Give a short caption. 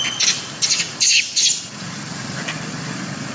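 High-pitched animal calls.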